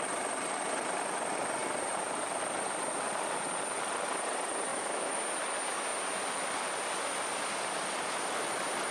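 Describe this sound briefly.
Helicopter noise heard on board: a loud, steady rush of rotor and engine sound with a thin high whine running over it.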